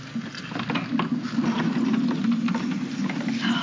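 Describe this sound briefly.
Chicken thighs in tikka masala sauce sizzling in a hot baking dish just out of the oven, over a steady low hum. Scattered clicks and scrapes of a fork against the ceramic dish.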